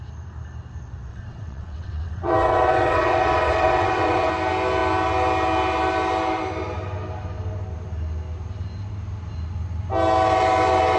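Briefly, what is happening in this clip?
CSX freight locomotive blowing its air horn in the grade-crossing pattern, long, long, short, long, the standard warning for a road crossing ahead. Beneath the horn runs the low rumble of the approaching diesel engines.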